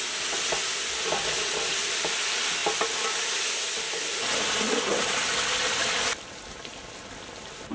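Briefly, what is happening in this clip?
Marinated mutton pieces sizzling in a large metal cooking pot, stirred with a long ladle that now and then scrapes the pot.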